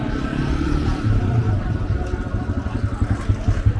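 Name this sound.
motorcycle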